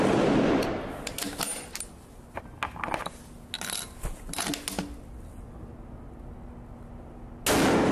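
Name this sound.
rifle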